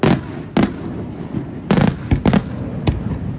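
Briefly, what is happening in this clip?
Professional aerial firework shells bursting overhead, a rapid irregular series of sharp bangs.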